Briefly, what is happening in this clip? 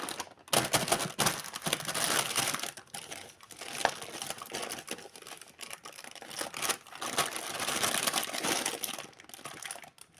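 Thin clear plastic toy packaging crinkling and rustling as hands handle and open a bagged plastic toy tea set, in uneven bursts with a few brief pauses.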